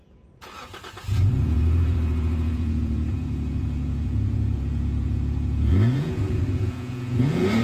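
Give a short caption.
2015 Jeep Wrangler JK's 3.6 Pentastar V6 running through a Thrush muffler.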